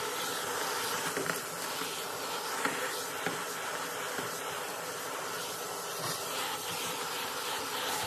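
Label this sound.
vacuum cleaner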